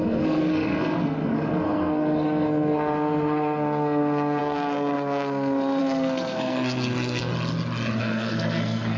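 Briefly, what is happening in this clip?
Super Chipmunk aerobatic plane's piston engine and propeller running hard.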